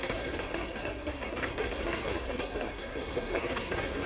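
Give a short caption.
Freight train of covered hopper and tank cars rolling past at a steady speed, with a continuous rumble of steel wheels on the rails and clacking over the rail joints.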